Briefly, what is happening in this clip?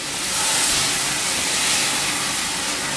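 A seasoned whole rabbit sizzling as it browns in a frying pan.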